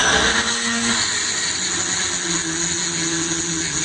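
Small 72 W geared micro electric drill running under load as a 3/16-inch twist bit cuts into hard steel plate: a steady, high whine from the motor and reduction gearbox. It starts abruptly and holds at one level.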